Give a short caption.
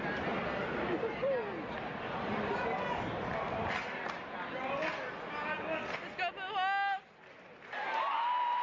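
Stadium crowd chatter.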